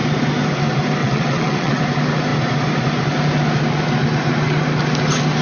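A steady low hum runs throughout, with soft scraping from a handheld spiral vegetable slicer as its cap is twisted down a zucchini, shaving it into strands.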